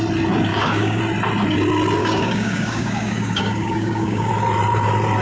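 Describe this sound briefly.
Diesel engines of a JCB 3DX backhoe loader and a Swaraj 742 XT tractor running steadily, the loader working under load as it lifts soil over the trolley.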